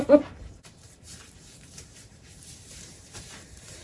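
A woman's voice for a moment at the start, then faint soft clicks and scuffs as a paint-covered ceramic tile is spun by hand on its stand.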